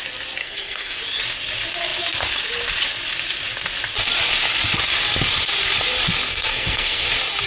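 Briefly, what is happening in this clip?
Chicken livers and chopped fresh coriander sizzling in a frying pan while a spatula stirs them. The sizzle is loudest.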